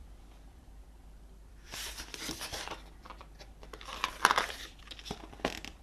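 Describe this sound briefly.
Album packaging handled by hand: short bursts of paper or plastic crinkling and tearing, separated by pauses.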